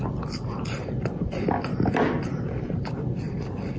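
Biting into and chewing a Kit Kat wafer bar with small crunches, one sharper crunch about two seconds in.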